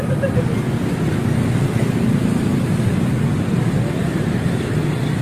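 Steady low rumble of passing road traffic, with no single vehicle standing out.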